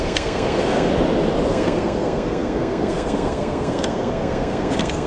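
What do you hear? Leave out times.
Steady wash of surf and wind, with a few faint short scrapes and clicks as a metal lugworm bait pump is pushed into stony wet sand.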